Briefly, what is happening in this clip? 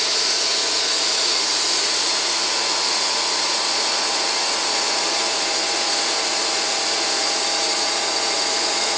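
Compressed air hissing steadily from an air-gun nozzle aimed at a fidget spinner, with an electric air compressor running steadily underneath.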